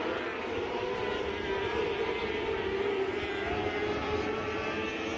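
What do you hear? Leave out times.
A field of 600cc wingless micro sprint cars racing on a dirt track: several high-revving motorcycle-type engines running at once, their pitches rising and falling as the cars circle the oval.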